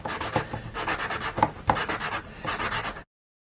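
Small miniature dish being sanded by hand: a run of short, scratchy rubbing strokes. The sound cuts off abruptly about three seconds in.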